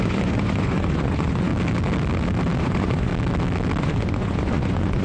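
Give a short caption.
The Peace Drone FPV plane's electric motor and the wind rush of flight, heard through its onboard microphone.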